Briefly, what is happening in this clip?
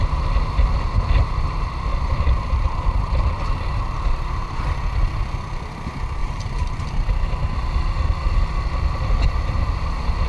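Motorcycle engine running steadily while riding: a steady engine tone over a heavy low rumble.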